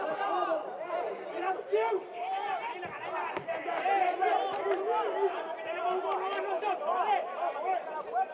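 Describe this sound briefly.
Spectators chatting at a football match.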